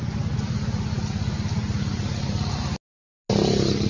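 A steady low rumble, broken by about half a second of dead silence three seconds in, after which it carries on.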